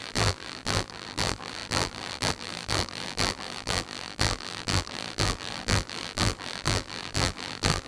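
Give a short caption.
Kapalabhati breathing.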